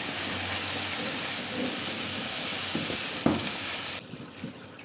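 Sliced button mushrooms sizzling and hissing in a hot dry frying pan as they give off their water as steam, stirred with a silicone spatula. A single sharp knock about three and a half seconds in; the hiss drops away abruptly about a second later, leaving softer stirring.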